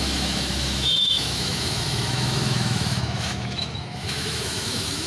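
Hose-fed paint spray gun hissing steadily as compressed air sprays paint. The spray cuts out briefly around three and a half seconds in, and there is a short, high whistle about a second in.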